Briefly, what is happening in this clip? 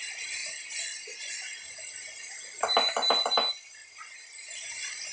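Beef rib meat sizzling on a hot iron griddle: a steady, dense hiss.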